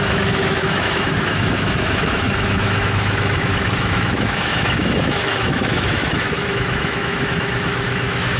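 Farm tractor engine running steadily at idle, a low even hum. A brief louder stretch of irregular noise comes about four and a half to five and a half seconds in.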